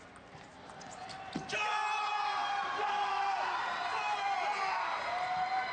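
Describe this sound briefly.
A table tennis rally: the celluloid ball clicks off bats and table.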